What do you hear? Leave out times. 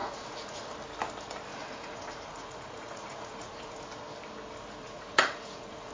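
Short clinks and taps of kitchenware against a ceramic bowl as spaghetti and meat sauce are served.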